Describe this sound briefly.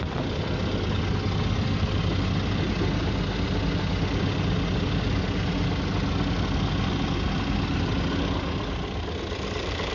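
Scania R tractor unit's inline diesel engine idling steadily, heard up close in the open engine bay with the cab tilted forward.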